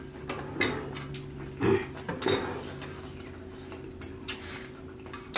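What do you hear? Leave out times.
Metal chopsticks and a spoon clinking and knocking against a stainless steel bowl and a metal tray in irregular strokes while eating, with a few louder knocks.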